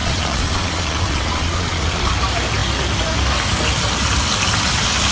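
Pork chitterlings deep-frying in a wok of hot oil, a steady sizzle and bubbling, over a low steady rumble.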